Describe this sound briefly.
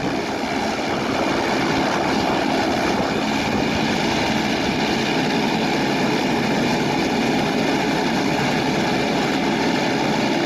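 Saab 340's twin General Electric CT7 turboprop engines running as the aircraft taxis away.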